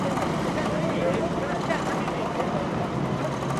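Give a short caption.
Several motor scooter engines running and revving as riders move off.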